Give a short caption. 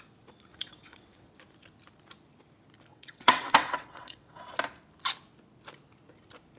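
Close-miked eating: a person chewing and biting through pork noodle soup, with many short soft clicks and a few louder brief noisy bursts scattered through.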